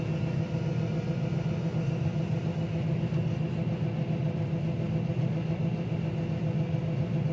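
Combine harvester's engine and machinery running steadily while it unloads wheat through its unloading auger, heard from inside the cab: an even, steady drone.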